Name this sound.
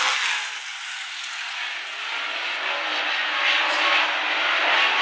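race car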